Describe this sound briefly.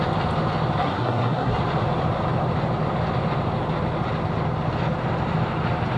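John Deere 9570 STS combine harvesting corn: engine and threshing machinery running steadily with a low hum.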